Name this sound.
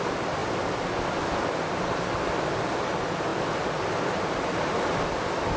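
river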